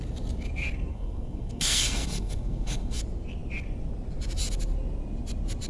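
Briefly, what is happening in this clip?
A metal tea tin being turned in the hands on a wooden tabletop. Fingers rub and scrape on it, with a scatter of light clicks and taps.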